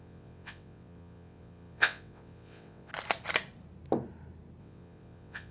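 Dry-fire clicks from an unloaded IWI Masada 9mm striker-fired pistol as its trigger is pressed and reset: a sharp snap of the trigger breaking about two seconds in, a quick cluster of mechanical clicks around three and a half seconds in, and another sharp snap near the end, with a few smaller clicks in between.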